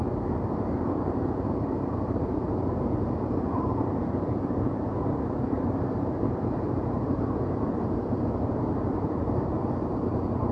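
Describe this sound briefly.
City ambience: a steady, low rumble of distant traffic, even throughout, with no single event standing out.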